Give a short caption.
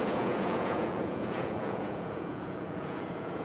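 Jet roar from KAI T-50B Golden Eagle jets flying an aerobatic display overhead.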